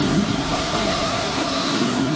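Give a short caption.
Wide-format inkjet printer printing a banner: the print-head carriage sweeps back and forth with a steady motor whine and hiss.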